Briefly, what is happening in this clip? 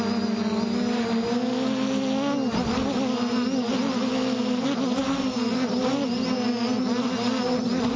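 Quadcopter's brushless motors and propellers buzzing, heard close up from a camera on the frame.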